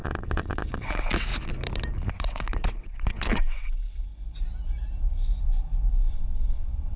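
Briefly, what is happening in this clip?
Car being driven along a road: steady low engine and road noise, with irregular buffeting and knocks on the camera's microphone.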